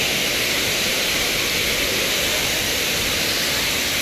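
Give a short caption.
Waterfall with a drop of about three to four metres, its falling water making a steady, even rush.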